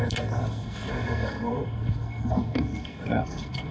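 Electric trolling motor running on spot lock to hold the boat in place, a steady low hum, with a couple of sharp clicks of handling on board.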